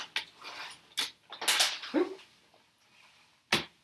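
A plastic quilting ruler and a paper foundation being handled on a cutting mat: a few short rustles and taps, with one sharp tap near the end.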